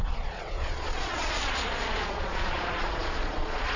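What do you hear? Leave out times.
Twin-turbine radio-controlled model jet, a Skymaster Su-30, flying aerobatics overhead with a continuous jet-turbine roar. The sound sweeps down and back up in a hollow, phasing whoosh several times as the jet passes back and forth.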